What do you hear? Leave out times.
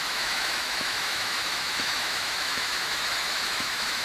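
Steady rushing of a waterfall.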